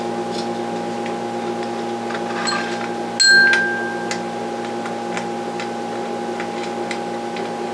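Light ticks about two a second over a steady electrical hum; about three seconds in, one sharp metallic clink rings briefly as small metal hardware is handled on the printer frame.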